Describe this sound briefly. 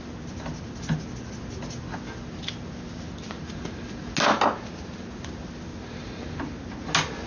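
Steel saw chain clinking and clicking as it is handled and fed into the vise of a bench-mounted electric chain sharpener.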